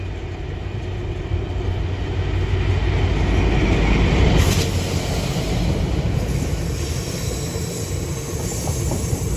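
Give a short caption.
Class 69 diesel-electric freight locomotive, re-engined with an EMD 710 diesel, approaching and passing at speed.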